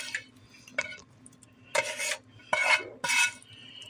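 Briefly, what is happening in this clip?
A utensil scraping and clinking against a metal skillet as cooked ground meat is pushed out of it into a pot of cheese sauce, in a run of irregular short scrapes.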